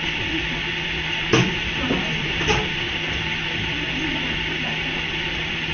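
Bench-top soldering machine running with a steady hiss and a low hum, with sharp metallic clicks from the tongs and board about one and a half seconds in, again near three seconds, and once more near the end.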